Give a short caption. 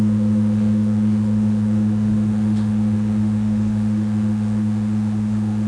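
Tibetan singing bowls ringing on in a low, steady hum that fades slowly, with no new strike. The higher tones waver and die away first, leaving the deepest notes.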